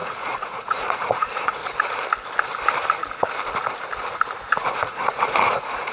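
Scattered light clicks and knocks, a few a second, as a small boat is pushed by hand over a brick-paved path.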